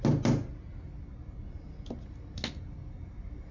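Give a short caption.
Workbench handling during reassembly of a Glock G19 Gen3 trigger.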